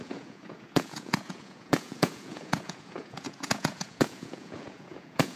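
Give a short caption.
Aerial fireworks display: shells bursting overhead.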